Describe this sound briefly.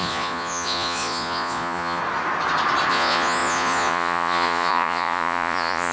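Common blackbird pecking at a walnut shell.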